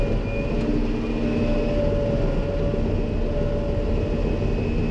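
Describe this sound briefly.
Caterpillar 963 track loader's diesel engine running under load, heard from inside the cab.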